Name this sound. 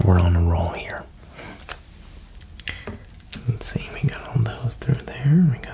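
candy wrapper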